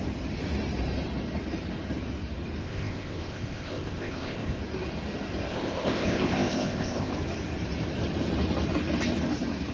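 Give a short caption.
Level-crossing warning bell ringing in steady tones as a freight train's diesel locomotives approach, the rumble rising.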